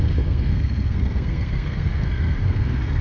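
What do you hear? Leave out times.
Harley-Davidson Low Rider S V-twin running steadily at cruising speed, with wind rushing over the microphone.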